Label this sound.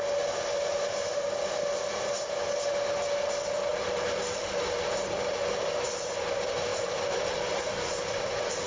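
train traction motor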